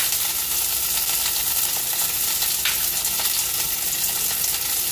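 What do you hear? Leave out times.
Beaten egg and tomato slices frying in butter in a stainless steel skillet, a steady sizzle that slowly dies down.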